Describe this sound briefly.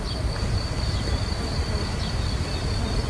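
A singing insect, cricket-like, giving a thin, high, steady trill.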